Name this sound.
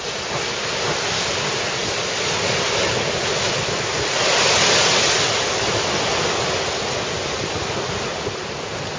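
ocean waves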